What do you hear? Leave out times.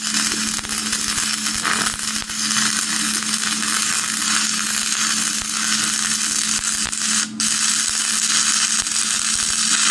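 Stick (MMA) welding arc from a 2.5 mm rod electrode burning steadily on 4 mm flat steel: a continuous crackling sizzle with a steady hum underneath. The current is turned down a little from 100 A because the plate is already warm from the first side.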